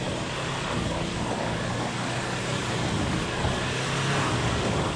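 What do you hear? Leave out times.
Toyota Fortuner's diesel engine pulling under load up a rutted dirt slope, growing steadily louder as the SUV climbs toward the microphone, with wind noise on the microphone.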